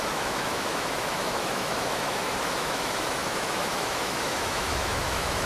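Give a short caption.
Heavy rain pouring down, a dense, even hiss that holds steady without a break.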